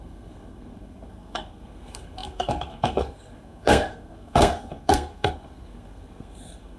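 A toddler's plastic straw sippy cup knocked and tapped as he handles it: a few light taps, then four sharper knocks in the middle, the first of them the loudest.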